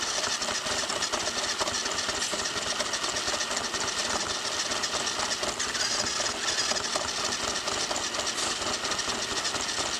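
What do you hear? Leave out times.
Electric motor and gearbox of a cheap four-wheel-drive RC truck running steadily as it drives, heard up close from a camera mounted on its roof: a loud, even mechanical whir with a fast fine rattle.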